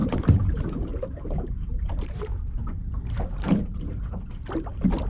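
Water slapping irregularly against a small boat's hull, over a steady low rumble.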